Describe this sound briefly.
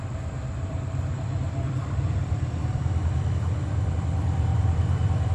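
GM-EMD GT18LA-2 diesel locomotive approaching with a steady low engine rumble that grows louder.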